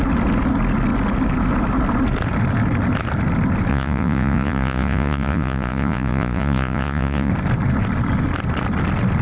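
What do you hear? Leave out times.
Wind buffeting an action camera's microphone and mountain-bike tyres rumbling over a dirt road on a fast downhill ride: a loud, steady rushing noise.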